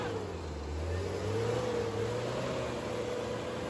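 Off-road 4x4 vehicle's engine running under load, its revs rising and falling slightly.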